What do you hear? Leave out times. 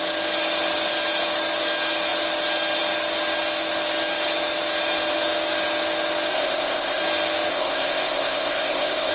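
A power tool running steadily in a workshop.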